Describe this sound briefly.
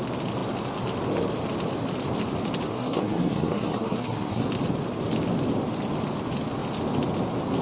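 Steady rain pouring during a thunderstorm: a dense, even patter of drops on surfaces, with no clear thunderclap.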